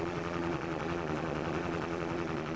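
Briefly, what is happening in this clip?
Canal trip boat's inboard engine running steadily under way, a loud continuous rapid knocking with a steady hum.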